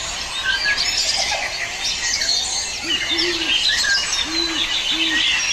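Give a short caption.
Many forest birds calling and singing at once, a dense mix of chirps, trills and whistles.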